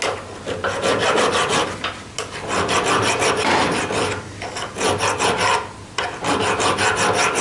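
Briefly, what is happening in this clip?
Hand file working the metal hilt of a falcata sword clamped in a vise, in repeated scraping strokes.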